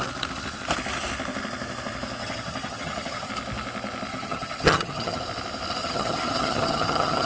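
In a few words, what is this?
toy train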